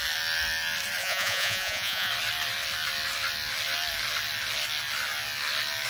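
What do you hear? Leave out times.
Handheld electric shaver buzzing steadily as it cuts hair, with a rasp that rises and falls as it moves over the scalp and beard.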